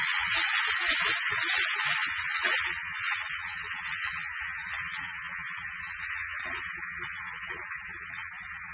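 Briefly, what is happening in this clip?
Washed sama rice (barnyard millet) sizzling in hot oil in a nonstick pan while it is stirred and spread with a plastic spatula, with light scraping knocks of the spatula on the pan.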